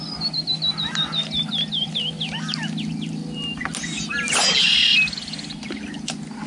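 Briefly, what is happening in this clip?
Songbirds singing.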